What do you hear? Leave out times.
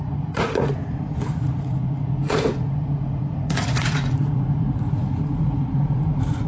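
Particleboard speaker cabinet cracking and snapping as its top panel is torn open by hand.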